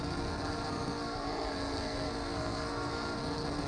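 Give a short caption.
Cammed LS V8 of a Chevy S-10 burnout truck, with zoomie headers out through the hood, idling loudly.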